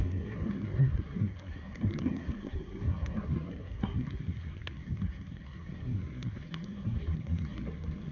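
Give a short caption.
Muffled underwater noise picked up by a submerged camera: a low, uneven rumble of moving water with frequent soft knocks and bumps.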